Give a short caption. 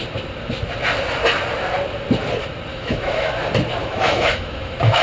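Putty knives and a trowel scraping and spreading glue across a plywood panel, in irregular strokes with light knocks of the tools against the wood.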